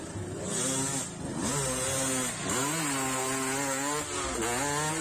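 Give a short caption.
Dirt bike engine revving hard as it climbs a steep muddy slope. The revs rise and fall several times.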